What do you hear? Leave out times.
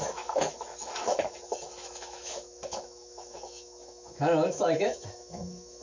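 A steady electrical hum.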